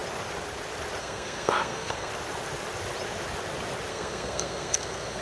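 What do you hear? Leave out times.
River water rushing steadily, an even hiss of flowing water.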